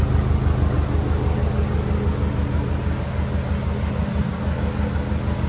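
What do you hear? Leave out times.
Subaru Impreza WRX STI (GDB) turbocharged flat-four engine idling steadily through an aftermarket Kakimoto muffler.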